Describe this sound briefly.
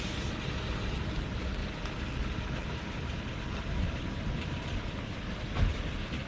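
Diesel engine of a truck heavily loaded with acacia logs, working slowly down a steep dirt track.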